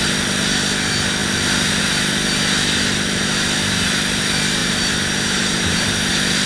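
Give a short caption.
Two air-resistance rowing machines in use, their fan flywheels making a steady whirring whoosh.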